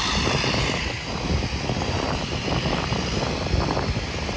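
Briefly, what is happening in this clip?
Turboprop engines of a Dash 8-100 airliner running.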